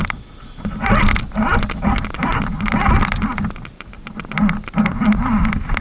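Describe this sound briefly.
Electric motor and gears of an RC rock crawler whirring in stop-start bursts as it climbs over sand, rocks and logs, with tyres and chassis scraping and knocking, heard up close from a camera on the truck.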